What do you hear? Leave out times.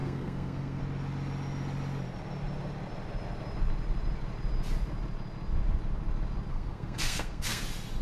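Diesel engine of a day-cab semi truck running as it pulls in and stops.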